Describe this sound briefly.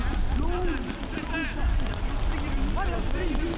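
Players' voices calling and shouting across a football pitch, scattered and overlapping throughout, over a constant low rumble of wind on the microphone.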